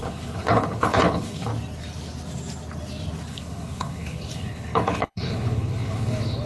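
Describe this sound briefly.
Fish pieces being mixed by hand in a wet yogurt-and-spice marinade in a steel bowl, with a few sharp knocks against the bowl.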